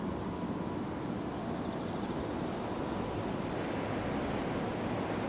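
Steady low outdoor background rumble with no distinct events; the cats make no clearly audible sound.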